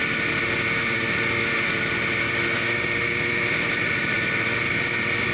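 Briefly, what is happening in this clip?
Vintage snowmobile's two-stroke engine running steadily while the sled travels over bare pavement.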